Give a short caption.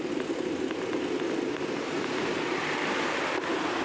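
Steady rushing noise of riding a bicycle along a street, with wind on the microphone and tyres on the road.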